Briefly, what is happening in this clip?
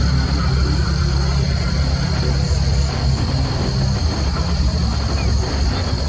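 Steady high-pitched drone of insects, unbroken, over a constant low rumble.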